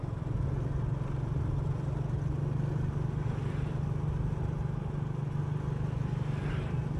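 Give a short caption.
A motor vehicle travelling along a road: a steady engine hum under road and wind noise, with a few brief swishes.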